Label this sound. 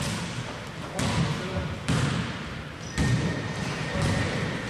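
basketball bounce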